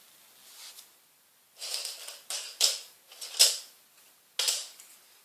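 Hard plastic of a Plano 3620 tackle box and its dividers being handled: a handful of short clicks and knocks, starting about one and a half seconds in, the loudest near the middle.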